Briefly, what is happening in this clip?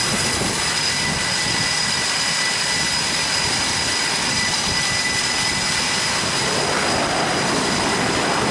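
F/A-18 Hornet-family fighter's jet engines running as the jet taxis: a steady high whine over a loud, continuous rush of exhaust noise.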